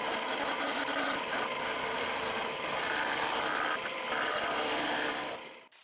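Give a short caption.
Milling machine end mill cutting a slot into a steel angle: steady spindle and motor tones under a scratchy cutting sound.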